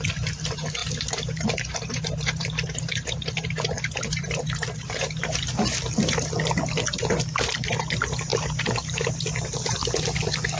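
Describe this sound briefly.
Litter of pitbull puppies eating together from one bowl of kibble: a dense, continuous run of small wet smacking, lapping and crunching clicks.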